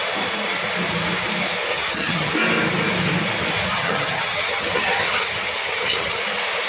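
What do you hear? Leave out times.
Oil sizzling steadily under a chapathi frying in a nonstick pan, with a few short knocks of a wooden spatula against the pan.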